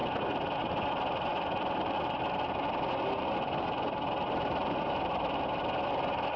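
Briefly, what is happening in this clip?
Truck-mounted manure spreader running steadily, its engine and drive turning the twin spinner discs of a spinner attachment, with a steady whine over the engine noise.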